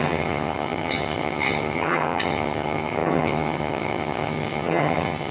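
Metal knocks and clinks from hands working on the blade-change parts inside the side frame of a Polar 115 guillotine paper cutter: a few light metallic ticks and three heavier clunks, the loudest about one and a half seconds in. A steady hum runs underneath and stops about four seconds in.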